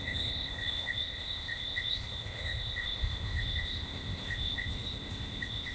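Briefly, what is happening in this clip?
Steady night chorus of insects: an unbroken high, even trill that neither rises nor falls, over a low rumble.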